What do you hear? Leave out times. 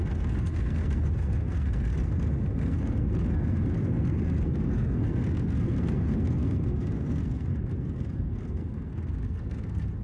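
Jet airliner heard from inside the cabin over the wing during landing.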